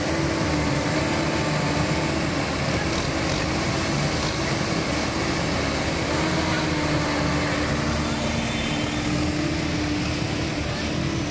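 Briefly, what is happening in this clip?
Diesel engines of John Deere farm tractors running as they drive past at close range in a slow procession.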